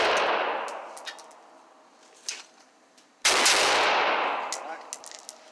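Two AR-15 rifle shots about three and a half seconds apart, each with a long echoing decay off the walls of an indoor range, and a few light metallic clinks between them.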